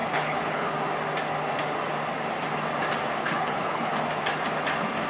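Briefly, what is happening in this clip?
SS8 electric locomotive pulling out at low speed with a train of 25G passenger coaches: a steady electric hum that grows louder as it draws near.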